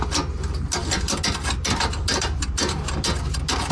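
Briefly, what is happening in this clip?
Irregular clicks, taps and clanks of hand tools working on metal parts, a steady stream of small knocks over a low hum.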